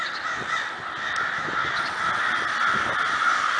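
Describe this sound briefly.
A large flock of crows cawing all at once in a dense, overlapping chorus.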